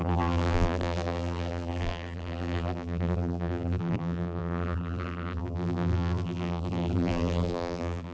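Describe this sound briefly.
Classic 500 cc racing motorcycles passing at speed under hard acceleration, one after another, their open exhausts loud. The engine note of each bike drops in pitch as it goes by.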